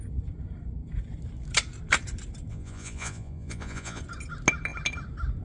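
Metal objects clinking and clattering: two sharp clinks about half a second apart, lighter clatter, then another sharp clink with a brief metallic ringing.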